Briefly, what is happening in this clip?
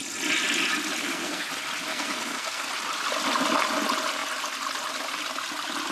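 1927 Standard Devoro toilet with an exposed priming jet flushing: water surges in suddenly, rushes steadily and swirls down the bowl.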